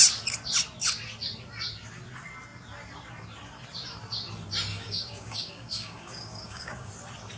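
Baby macaque squeaking and crying in short, high-pitched calls, a quick loud run of them in the first second and more scattered calls about four to six seconds in.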